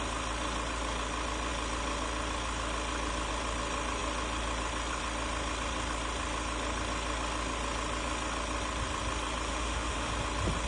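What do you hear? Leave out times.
MAN TGE 3.140 van's four-cylinder turbodiesel idling steadily.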